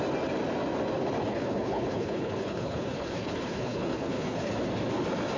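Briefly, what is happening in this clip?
Boxcars of a Norfolk Southern freight train rolling past, a loud, steady noise of steel wheels running on the rails.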